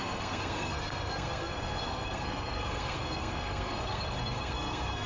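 Steady low hum and rumble of a ChS4T AC electric locomotive drawing a passenger train slowly in, with a few faint high chirps over it.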